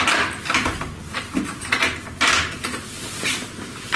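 A room door being unlocked and opened: several sharp clicks and knocks of the lock, handle and door, the loudest a little past halfway through.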